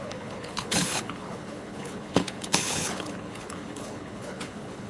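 Handling noise from a screwdriver and the plastic body of a stick vacuum being worked on a tabletop: a few short scraping rustles and a sharp click about two seconds in.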